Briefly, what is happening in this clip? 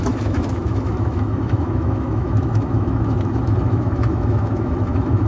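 48-volt Club Car DS golf cart driving along a street: its running and tyre noise builds as it pulls away and picks up speed, holds steady.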